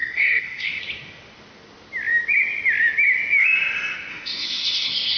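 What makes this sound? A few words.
vulture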